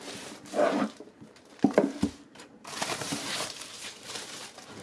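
Clear plastic shrink wrap crinkling as it is peeled off a cardboard laptop box, with two short louder bursts of handling about one and two seconds in.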